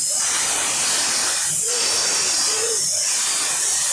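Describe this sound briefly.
Narrow-gauge steam locomotive blowing off a loud, steady hiss of steam low around its cylinders as it starts away.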